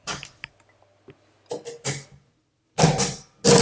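Mechanism of a 1910 Herzstark Austria Model V step-drum mechanical calculator being worked by hand: a few light clicks, then two louder metallic clatters about half a second apart near the end.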